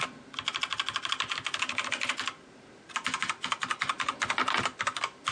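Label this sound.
mechanical keyboard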